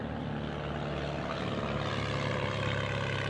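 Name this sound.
airplane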